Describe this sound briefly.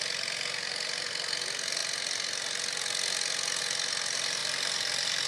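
Classic pulling tractor's engine running hard under full load as it drags a weight-transfer sled, a steady engine note that grows louder as it nears.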